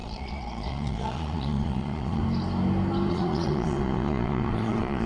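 Heavy machine's diesel engine running, its drone growing louder and rising slightly in pitch from about half a second in, with birds chirping.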